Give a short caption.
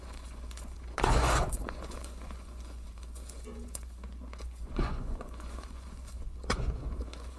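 Hands crushing soft, deeply dyed gym chalk in a tub of loose powder.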